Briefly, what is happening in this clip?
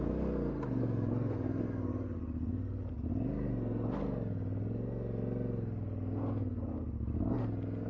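Yamaha Ténéré 700's parallel-twin engine pulling at low speed, its revs rising and falling with the throttle as the bike is ridden slowly over a rough dirt trail. Occasional knocks come from the bike over rocks and roots, and the riding is clumsy enough that the rider paddles with his feet.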